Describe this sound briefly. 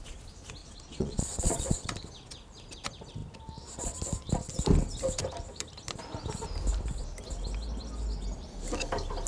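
Scattered light clicks, taps and scrapes of a screwdriver working a Jubilee hose clip on a motorcycle's in-line fuel filter.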